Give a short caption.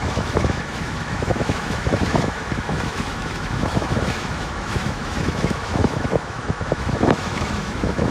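Road and wind noise inside a moving vehicle: a steady low rumble with gusty wind buffeting on the phone microphone.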